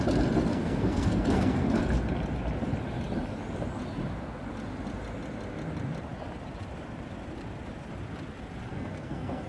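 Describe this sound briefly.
City trams rolling through a junction of crossing tram rails, with the rumble of the wheels and a run of clacks as they cross the rail joints, mixed with passing car traffic.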